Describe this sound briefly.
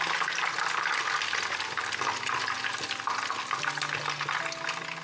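Chicken pieces frying in hot oil, a dense crackle of spattering pops that gradually eases.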